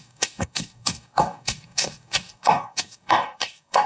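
Pestle pounding unpeeled garlic in a mortar: a quick, uneven run of sharp knocks, about four a second, crushing the garlic into small pieces.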